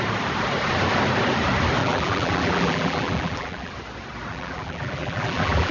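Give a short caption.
Ocean waves washing in.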